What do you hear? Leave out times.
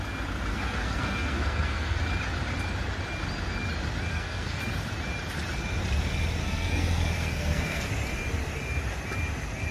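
Cars passing over a level crossing with a steady low rumble of road traffic.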